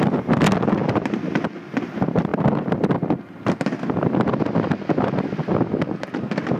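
Aerial fireworks display: shells bursting in rapid, overlapping bangs with crackle and a continuous low rumble, easing off briefly about halfway through and then picking up again.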